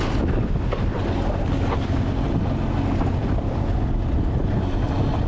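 Loud wind buffeting the microphone, with choppy sea washing against the side of a small boat.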